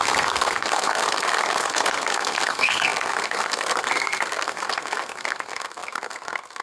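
Crowd applauding, a dense patter of many hands clapping, with a couple of brief high-pitched calls from the crowd partway through. The applause fades out over the last few seconds.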